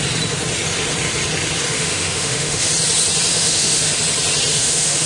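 Pressure-washer pump for washing motorcycles running with a steady hum, over a hiss of spraying water that grows a little brighter about three seconds in.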